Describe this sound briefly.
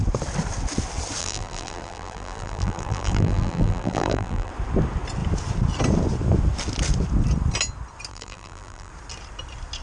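Rummaging in a wheeled waste bin: plastic bags and cardboard boxes rustling and crinkling as they are handled, with scattered sharp clicks and knocks of items being moved.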